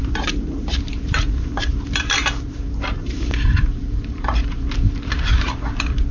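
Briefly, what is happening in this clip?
Utensils clinking and scraping against a cast-iron cauldron and a metal bowl as noodles are dished out: a run of irregular sharp clinks over a low steady rumble.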